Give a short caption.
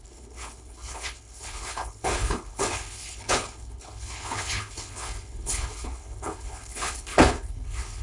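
Ketchup being squeezed from a squeeze bottle onto toast in a frying pan.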